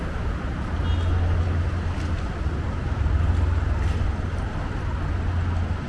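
City street ambience at night: a steady low rumble of urban and traffic noise, with faint distant voices.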